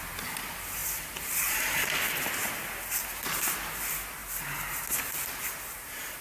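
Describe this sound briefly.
Irregular sharp slaps and thuds of arms and hands striking, blocking and trapping in Wing Tsun chi sau sparring, a few of them much louder than the rest.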